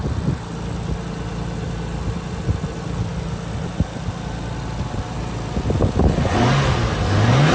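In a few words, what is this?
car engine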